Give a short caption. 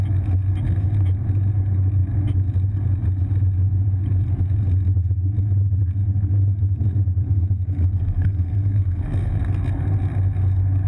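Steady low rumble of wind and road vibration on a seat-mounted GoPro Hero 2 on a moving bicycle, mixed with the noise of city traffic, with buses and cars passing close by.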